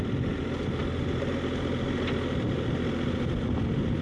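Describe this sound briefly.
Kubota U50-5 mini excavator's diesel engine running steadily as the machine tracks across ground mats.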